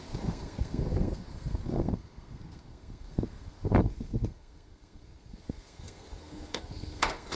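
Handling noises as butter is brushed from a small cup onto a roasted corn cob: irregular dull knocks and scrapes, with one heavier thump about three and a half seconds in. Sharp metallic clatter near the end as a stainless-steel lid on the counter is moved.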